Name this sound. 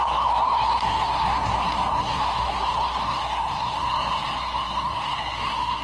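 model train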